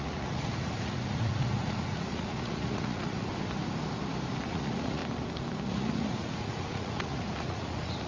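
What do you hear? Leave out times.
Steady rain falling, an even hiss with patter.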